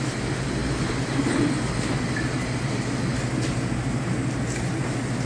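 A steady low mechanical hum with a faint rumble, even throughout.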